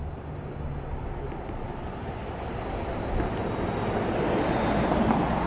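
A low rumble under a rushing noise that grows louder to a peak about four and a half seconds in, then eases off.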